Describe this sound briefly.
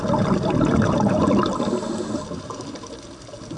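A scuba diver's regulator exhaust underwater.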